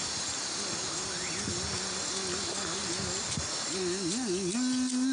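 Steady chirring of night insects, with a man's voice humming a slow, wavering chant that is faint at first and grows louder from about three and a half seconds in. Near the end a dry shaken rattle joins in.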